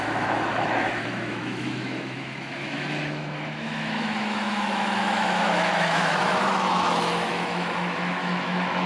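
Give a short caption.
Renault Sport hatchback four-cylinder engines driven hard around a circuit, recorded by cameras on the car body.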